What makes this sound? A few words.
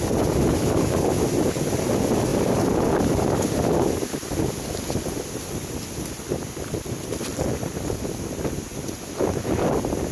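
wind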